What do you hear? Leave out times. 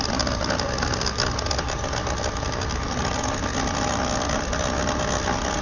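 Benchtop milling machine running, a high-speed-steel fly cutter facing an aluminium part: a steady machine hum with several held tones over the cutting noise.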